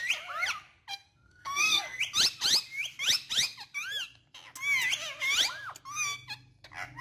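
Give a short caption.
Indian ringneck parakeets chattering: rapid, squeaky high calls that sweep up and down in pitch, coming in several bursts with short breaks between.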